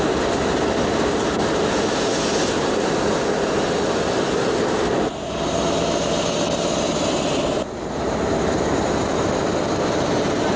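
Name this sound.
diesel locomotive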